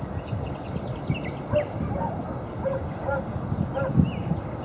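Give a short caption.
Outdoor country ambience.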